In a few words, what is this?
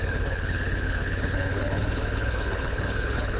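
motorcycle engine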